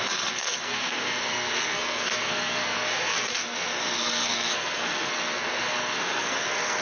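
Shark upright vacuum cleaner running steadily over carpet, its motor and airflow making an even whooshing hum, with about six sharp ticks in the first four seconds as bits of grit are sucked up through the head and tube.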